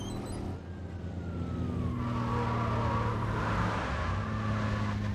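Fire truck engine running steadily as the truck drives off, with a single wail falling in pitch from about a second in. A sharp, loud sound comes in near the end.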